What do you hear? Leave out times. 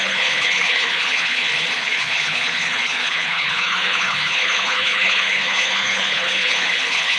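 Electric motor of a small benchtop wood lathe running steadily, a hum under a whine that slowly rises and falls in pitch.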